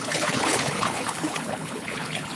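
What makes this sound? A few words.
water waves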